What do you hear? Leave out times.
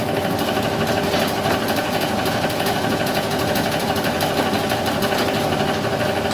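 Wall-mounted split air conditioner's indoor unit running: a steady motor hum with several steady tones, and a few light clicks as its plastic panel and louvers are handled.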